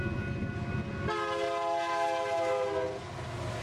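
Union Pacific GE Evolution-series diesel locomotive sounding its multi-note air horn as it passes. About a second in, the chord gets louder and drops slightly in pitch, then cuts off about three seconds in. After that comes the rumble and rattle of the double-stack container cars rolling by.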